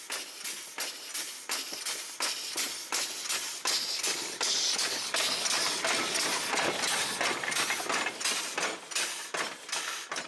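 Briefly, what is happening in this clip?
Home-made twin-cylinder compressed-air locomotive chuffing along a narrow-gauge track.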